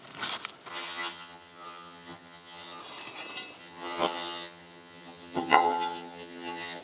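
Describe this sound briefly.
Steel pry bar scraping and knocking against a heavy concrete floor slab as the slab is levered up, with scattered clinks.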